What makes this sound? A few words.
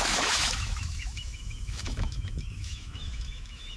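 fish splash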